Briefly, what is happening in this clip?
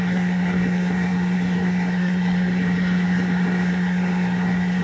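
Steady low machine hum that does not change, with a strong low pitched drone.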